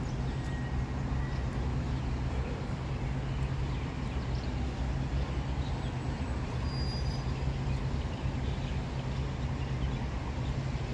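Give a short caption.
Steady low rumble of street traffic, unchanging throughout.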